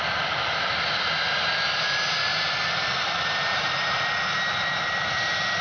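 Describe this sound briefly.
Boeing 737-300's two CFM56-3 turbofan engines at takeoff power during the takeoff roll.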